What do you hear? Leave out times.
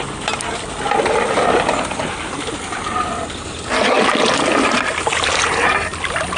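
Rice and boiling stock in a large metal pot being stirred with a metal ladle: liquid sloshing and splashing in four spells, with a few sharp clacks of the ladle against the pot.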